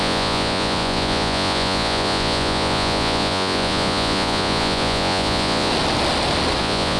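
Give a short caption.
Wind rushing over the microphone of a bonnet-mounted camera on a BMW drift car, with the car's engine running underneath, loud and overloaded.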